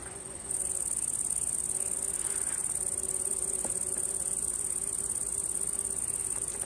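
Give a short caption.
Insects stridulating in grass.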